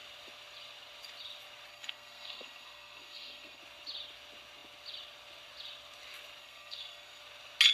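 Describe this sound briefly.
Steel horseshoes clanking against each other and the stake.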